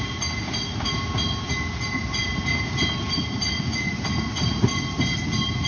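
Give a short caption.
Narrow-gauge steam locomotive 99 516 working toward the listener with its train, its sound growing steadily louder as it nears.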